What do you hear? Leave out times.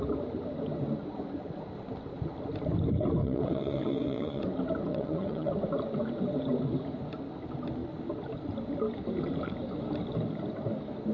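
Scuba breathing heard underwater.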